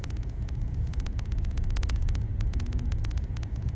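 Car driving slowly, heard from inside the cabin: a steady low engine and road rumble, with many sharp, irregular clicks running through it.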